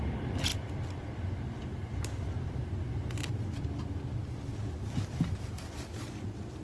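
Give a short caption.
Moringa leaves being picked off their stems by hand: scattered small snaps and rustles, with a few sharper clicks.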